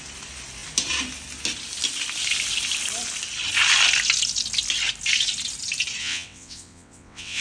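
Cubes of sheep tail fat (dumba) sizzling as they render in a wide metal kazan, the first step of plov, cooked on mutton fat. A metal skimmer stirs them, with a few clinks and scrapes against the pot, and the sizzle surges louder about halfway through.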